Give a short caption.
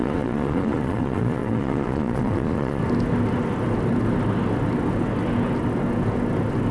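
Steady road and engine noise of a car driving, heard from inside the cabin, with a low hum under tyre rumble.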